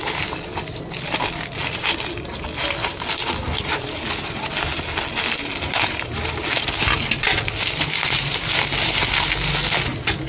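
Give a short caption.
Plastic bubble wrap crinkling and rustling as it is handled and pulled off a paper-wrapped parcel by hand. Scattered sharp crackles run through it.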